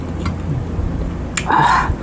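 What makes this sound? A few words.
eating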